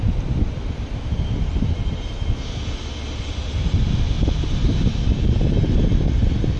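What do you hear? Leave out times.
Finnish VR double-decker intercity train rolling slowly past along the platform with a steady low rumble.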